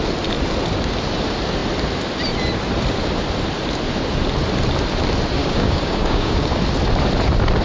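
Wind buffeting the microphone of a handlebar-mounted camera on a moving bicycle, a steady low rumbling rush over surf washing on the shore, with a stronger gust about seven seconds in.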